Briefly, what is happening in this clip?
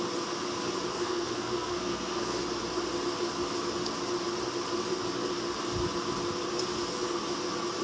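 Steady hum and hiss with several constant tones, unchanging throughout.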